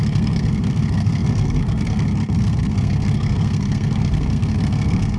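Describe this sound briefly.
Big V10 engine, the 8-litre Dodge Viper V10 of the Millyard Viper motorcycle, running steadily at a low, even speed.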